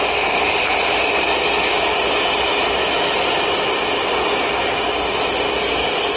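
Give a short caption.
Boeing 757-200's two turbofan engines running as the freighter rolls slowly onto the runway: a loud, steady jet noise with a high whine.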